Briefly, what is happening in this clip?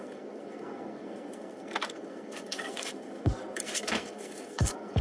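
Handling noise at a desk.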